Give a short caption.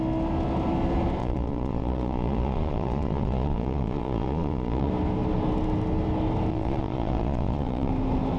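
Audi R8 Spyder's 5.2-litre V10 with sport exhaust at full throttle, heard from inside the cabin: the engine note climbs and drops back through about five upshifts of the dual-clutch gearbox, each gear lasting longer than the one before.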